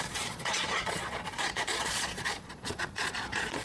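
Scissors cutting through thin paper-plate card, a run of irregular rasping snips.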